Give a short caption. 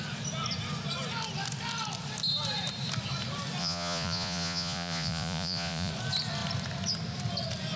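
Basketball arena sound during live play: a ball dribbled on the hardwood court, sneaker squeaks and a steady crowd murmur.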